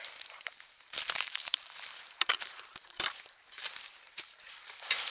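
Footsteps crunching through dry leaf litter and twigs, a run of irregular crackling crunches with a sharper snap about two and a half seconds in.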